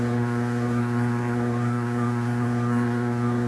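Steady electrical mains hum in the broadcast audio, one unchanging buzzy tone with a string of overtones.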